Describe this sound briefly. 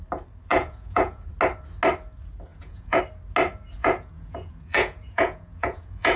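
Chef's knife chopping hard-boiled eggs on a wooden cutting board.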